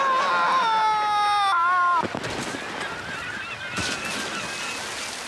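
A man's long, high yell of about two and a half seconds that drops in pitch and then cuts off suddenly.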